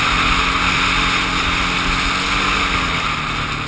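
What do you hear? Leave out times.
Quad ATV engine running as it is ridden over a rough dirt track, its pitch rising and falling with the throttle several times. There are occasional short knocks from the bumps.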